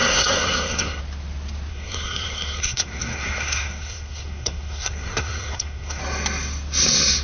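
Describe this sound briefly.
Screwdriver clicking and scraping in a Makita drill chuck as it strains against the stuck flat-head retaining screw, with sharp clicks scattered throughout.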